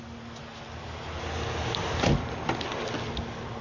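A Jeep Wrangler door shutting with one solid thunk about halfway through, amid handling and wind noise, followed by a lighter click.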